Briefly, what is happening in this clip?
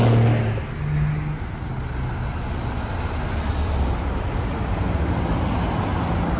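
Cars driving past on a road.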